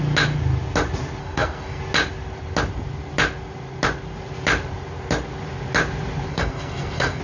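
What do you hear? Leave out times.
Small hand hammer forging a red-hot steel knife blade on a block anvil.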